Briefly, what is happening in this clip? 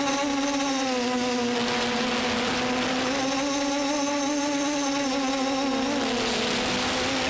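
Electric motors and propellers of the Mamba RC aircraft running in flight: a steady buzzing hum that wavers slightly in pitch.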